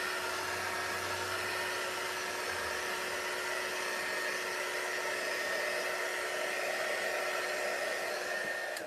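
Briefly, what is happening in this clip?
Handheld craft heat gun running steadily: an even fan rush with a constant hum, drying freshly stencilled paint.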